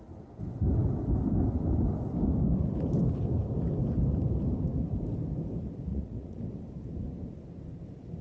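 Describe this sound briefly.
Thunder.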